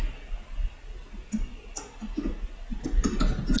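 Computer keyboard keys being typed: faint, irregular clicks that come more often near the end.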